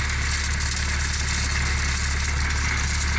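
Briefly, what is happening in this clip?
Tractor engine running steadily at low revs as it pulls an orchard sweeper down the row, growing gradually louder as it comes closer.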